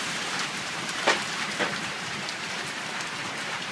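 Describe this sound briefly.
Steady rain from a small thunderstorm pattering down, with a few louder single drops standing out.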